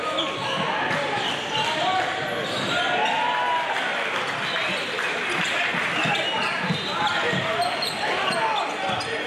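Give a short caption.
Live basketball gym sound in a large hall: a ball bouncing on a hardwood court amid players' and spectators' indistinct voices.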